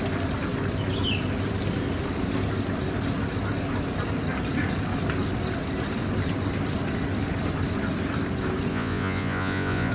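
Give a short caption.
Dense, steady chorus of insects trilling in a high, fast pulse, with a few short falling bird calls.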